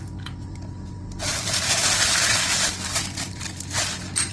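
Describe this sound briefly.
Plastic food-prep glove crinkling on and off as a gloved hand mixes raw pork with marinade in a steel bowl.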